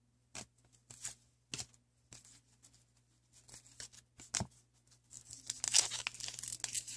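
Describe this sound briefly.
A few light clicks of trading cards being handled.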